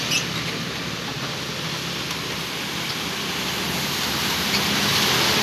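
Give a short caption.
Road traffic passing on wet asphalt: motorcycles, cars and a minibus going by, their tyres hissing on the wet road, with engine hums swelling and fading as each passes.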